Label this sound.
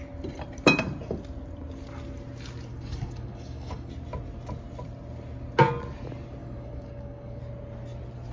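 knocks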